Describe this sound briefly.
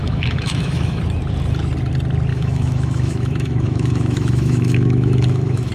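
Steady low motor hum from a bass boat, with water lapping at the hull.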